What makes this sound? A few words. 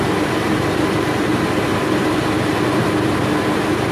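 engine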